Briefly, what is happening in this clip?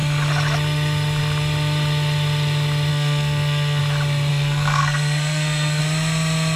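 Electric motor and propeller of a Skywalker 1900mm FPV plane, a steady, even-pitched drone at cruise throttle.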